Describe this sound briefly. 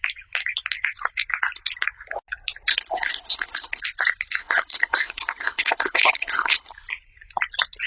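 A cat chewing raw beef close to the microphone: quick, wet, clicking bites and smacks.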